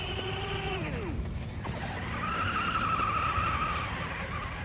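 Electric RC car motor and gears whining as the throttle is worked: the pitch rises, holds, then falls away about a second in, and a second, steadier whine comes from about two and a half to four seconds.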